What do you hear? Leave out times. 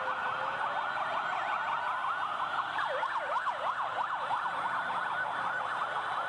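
Massed sirens and horns from a police motorcycle and scooter convoy blaring together in a loud, unbroken din.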